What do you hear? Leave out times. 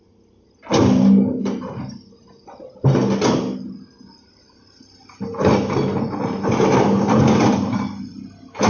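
Hitachi hydraulic excavator digging soil: the engine and hydraulics come up in loud, irregular bursts as the boom and bucket work.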